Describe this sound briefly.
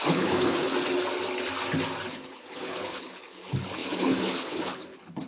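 Water from a wall tap running into a large jug.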